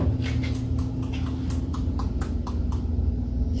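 Plastic cinnamon shaker being shaken over a cupcake: a quick run of light ticks, about six a second, over a steady low hum.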